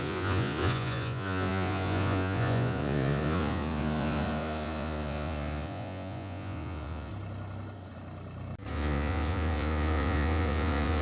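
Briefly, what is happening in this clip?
Swaraj diesel tractor engine running steadily.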